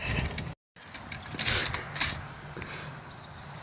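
Wire shopping cart rattling and creaking as it is handled and rolled over wooden boardwalk planks, with sharp clatters near the middle. The audio drops out for a moment about a second in.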